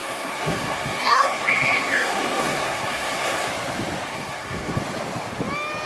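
Small waves washing onto a sandy beach, a steady surf hiss. A child's high voice calls out about a second in and again near the end.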